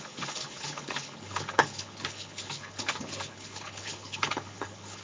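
Scattered light clicks and taps of hands handling things at a table, irregular and a few to the second, the sharpest about two seconds in, over a faint low hum.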